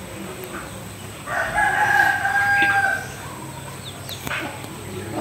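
A rooster crowing once, a single long call beginning about a second in and lasting nearly two seconds. Around it are faint scrapes and ticks of a knife peeling a chayote on a plastic cutting board.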